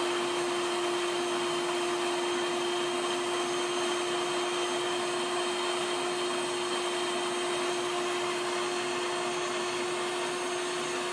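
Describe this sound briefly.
Electric hand mixer running at a steady speed, its beaters whisking eggs in a stainless steel bowl until foamy: a constant motor whine with one strong hum.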